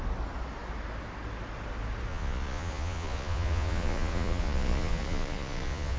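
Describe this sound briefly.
Light road traffic on a city street: cars passing.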